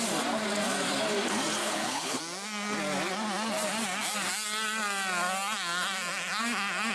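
Several mini motocross bikes racing, their engines revving hard and rising and falling in pitch over and over as the riders shift and work the throttle through the corners, over a steady low drone.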